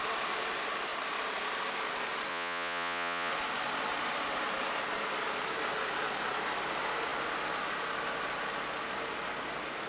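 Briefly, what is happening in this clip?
1994 Mercedes-Benz wagon's engine idling steadily and smoothly.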